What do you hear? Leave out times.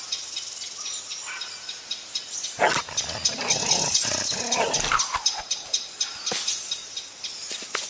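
Outdoor nature ambience: birds chirping over a steady high hiss.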